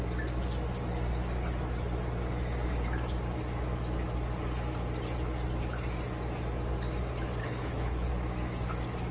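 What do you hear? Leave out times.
Reef aquarium's running water and equipment: a steady low hum with faint trickling and scattered small drips.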